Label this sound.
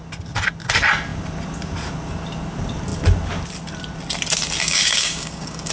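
kitchen faucet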